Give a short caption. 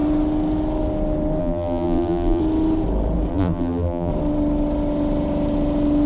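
Lamborghini Aventador SVJ's V12 engine with a Novitec exhaust, heard from inside the cabin.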